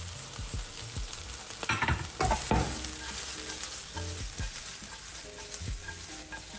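Sliced red onion and chopped garlic sizzling in hot oil in a frying pan as the pan is shaken and tossed over the heat. A few sharp knocks come about one and a half to two and a half seconds in.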